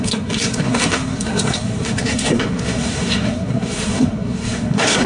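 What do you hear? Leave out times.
A cardboard product box being opened and handled by hand: a string of small clicks and rustles as the flaps and packaging are worked.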